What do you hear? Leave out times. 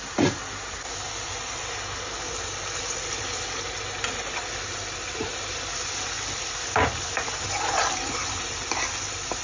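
Sarson ka saag sizzling in hot tadka oil in a pan as it is spooned in from the tin and stirred with a spatula.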